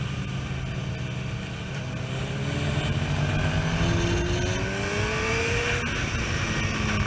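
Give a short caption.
Sport motorcycle engine revved hard in neutral.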